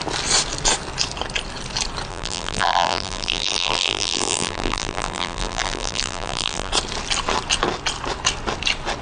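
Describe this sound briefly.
Close-up eating of soy-braised pig tail: wet biting, chewing and gnawing of the skin and meat off the bone, with many small clicks of lips and teeth and the sound of the gloved hands pulling the piece apart.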